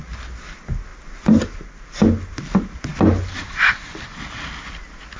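A small squeegee and hands working wet paint protection film onto a vehicle's windshield pillar: several sharp knocks and rubs between about one and three seconds in, the first the loudest, then a brief higher scrape about three and a half seconds in.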